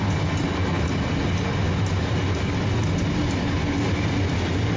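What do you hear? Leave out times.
Class 59 diesel locomotive 59206 passing.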